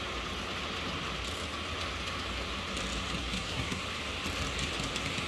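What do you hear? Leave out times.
Model train running on the layout's track: a steady rolling rattle of small wheels on rail with faint clicks.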